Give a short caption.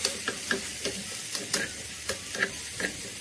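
Chopped vegetables sizzling in oil in a non-stick frying pan as they are stir-fried with a wooden spatula.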